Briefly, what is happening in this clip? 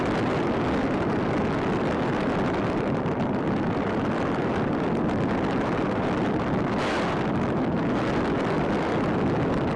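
Onboard sound of an electric RC plane in flight: the motor and propeller run steadily while air rushes over the microphone, loud and unbroken.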